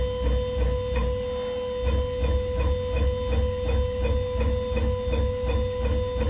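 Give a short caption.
Ringmaker 3-axis CNC jewelry milling machine drilling stone holes in a metal ring with a fine bit in its vertical spindle: a steady high-pitched spindle whine over a rapid low pulsing.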